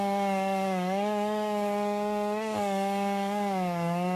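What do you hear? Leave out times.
Chainsaw at full throttle, bucking a shagbark hickory trunk, its engine pitch sagging and wavering under load through two long cuts.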